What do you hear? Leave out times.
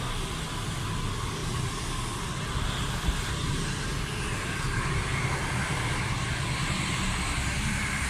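Handheld hair dryer blowing steadily on its motor and fan, a continuous rushing hiss.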